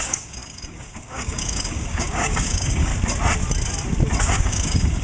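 Superior oil field engine, a single-cylinder horizontal stationary gas engine with heavy flywheels, running slowly with a beat about once a second that grows louder about a second in.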